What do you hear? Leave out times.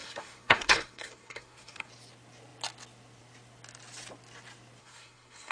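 Cardstock card being picked up and handled by hand: scattered paper rustles and light taps.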